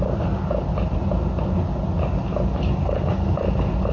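Domestic cat purring close up: a low, steady rumble with a soft pulse two or three times a second.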